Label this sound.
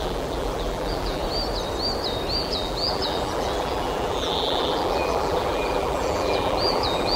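songbird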